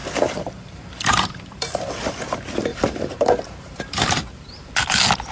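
Irregular clinks and knocks of utensils in a mortar as lotus stems are mixed into a pounded Isan-style salad, with a louder run of knocks near the end.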